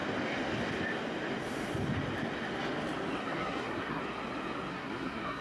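Freight train wagons rolling away along the track: a steady rolling rail noise that eases slightly as the train recedes.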